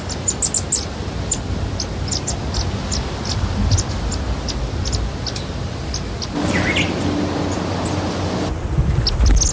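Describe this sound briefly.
Black paradise flycatcher nestlings begging at the nest as a parent feeds them.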